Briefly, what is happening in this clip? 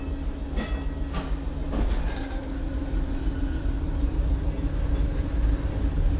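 1923 Brill trolley car running along the track, heard from on board: a steady rumble with a steady hum.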